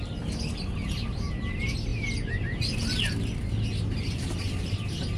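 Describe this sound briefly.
Fischer's lovebird chattering: a rapid, continuous run of short high chirps and squeaks, over a steady low hum.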